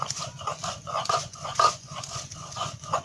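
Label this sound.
grinding stone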